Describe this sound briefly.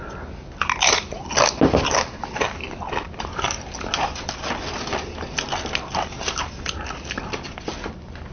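A person biting and chewing crunchy tortilla chips with guacamole.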